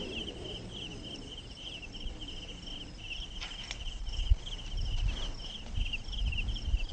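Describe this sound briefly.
Insects trilling steadily in a fast, pulsing, high-pitched chirr.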